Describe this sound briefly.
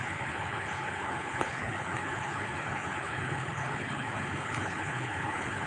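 Steady outdoor background hiss with a few faint, scattered clicks.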